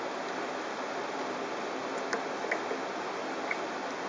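A few faint ticks of a wire whip-finishing tool working tying thread around the head of a fly in the vise, over a steady hiss.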